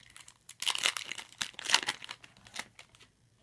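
Trading card pack wrapper crinkling and tearing as it is opened, in bursts that are strongest through the middle and die away near the end.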